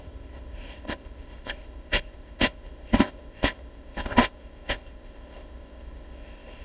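A metal spoon tapping and clinking against a stainless steel bowl of melted chocolate, about eight light taps at uneven intervals, the two loudest a little past halfway, over a steady low hum.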